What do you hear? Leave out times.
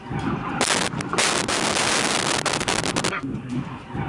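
Car crash heard through a dashcam inside the car.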